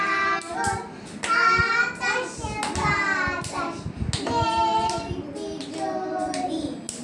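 Several young children singing together in high voices while clapping their hands, the sharp claps coming at uneven intervals.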